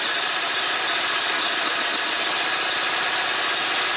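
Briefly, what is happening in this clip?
13 hp Honda GX390 single-cylinder four-stroke engine being pull-started.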